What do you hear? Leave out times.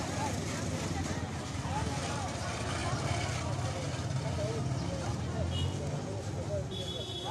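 Hubbub of a crowded street produce market: many voices talking over each other, none distinct, over a steady low rumble.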